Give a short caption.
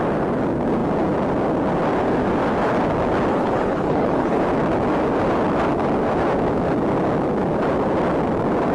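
Wind buffeting the microphone of an eyeglasses-mounted camera on a moving bicycle, a steady, loud rushing noise with no distinct events.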